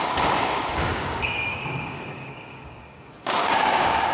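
Two sharp racquetball hits in the court, one about half a second in and one near the end, each ringing out with a long fading echo.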